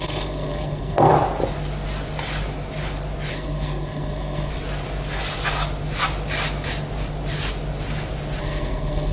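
Hands rubbing damp, buttered semolina in a large bowl: a soft, gritty rustle in repeated strokes as the grains are worked until they start to clump into dough. There is one sharp knock about half a second in.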